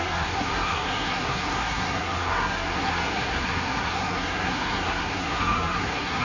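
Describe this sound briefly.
Heavy earthmoving machinery.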